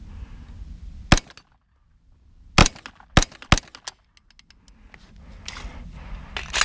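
KE Arms AR9 9mm pistol firing single shots: one shot, a pause, then three quick shots about half a second apart. Two lighter sharp clacks near the end.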